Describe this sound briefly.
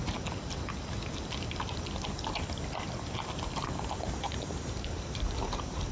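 A dog eating soupy food of seaweed, beef and dried pollack from a bowl: irregular wet smacks, laps and small clicks of the mouth against the bowl.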